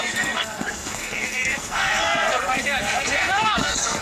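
Shouts and calls from several people on the field, too far off to make out, loudest at the very start and again over the last two seconds, with the dull thuds of players' feet running on grass.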